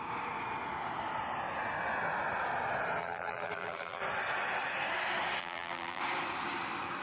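An aircraft coming in to land passes by, its engine noise swelling to a peak about three and a half to five and a half seconds in and then fading, with a falling whine as it goes past.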